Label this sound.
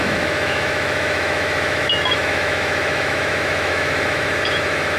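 lathe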